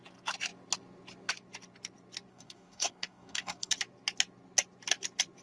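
Light, irregular plastic clicks and taps from the opened plastic housing of an A4tech X7 gaming mouse as it is handled and put back together.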